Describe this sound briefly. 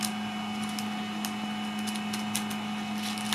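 Light clicks and rustles of a cardboard booklet of pH test paper strips being handled and flipped open, over a steady hum.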